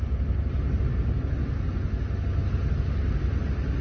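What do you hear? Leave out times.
A car driving at a steady speed, giving a constant low engine and road rumble.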